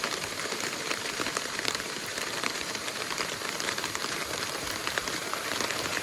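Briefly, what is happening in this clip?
Steady rain falling, with many small drops ticking on wet hard surfaces.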